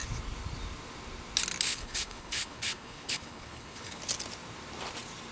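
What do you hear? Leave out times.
Aerosol spray paint can hissing in short bursts.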